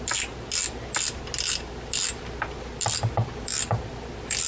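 Front drag adjuster knob of a Daiwa Crossfire 3500 3i spinning reel clicking as it is turned and tightened down on the spool, a crisp click about twice a second.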